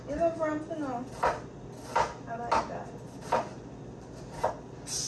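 Knife chopping on a cutting board: five separate, sharp knocks at an uneven pace, roughly one a second. A brief hiss sounds near the end.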